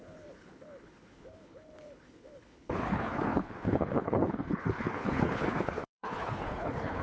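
A bird calls in short hooting notes of one pitch, about six of them in three seconds. Then loud wind buffets the microphone, broken by a brief dropout about five and a half seconds in.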